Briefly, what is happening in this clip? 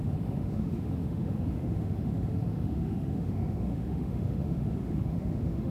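Steady cabin noise of an airliner in flight: a constant low rush of engines and airflow that does not change.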